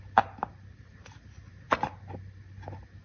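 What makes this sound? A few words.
saw parts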